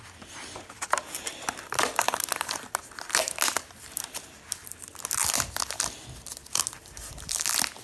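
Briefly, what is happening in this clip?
Plastic shrink wrap being cut and torn off a plastic tank kit, crackling and crinkling in irregular bursts.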